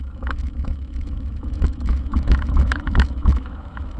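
Mountain bike being ridden fast over a rough dirt trail: wind buffeting the microphone, with frequent clatters and knocks as the bike jolts over bumps, loudest in the second half.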